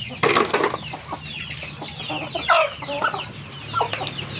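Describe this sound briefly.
A flock of Siamese (ayam Siam) chickens clucking.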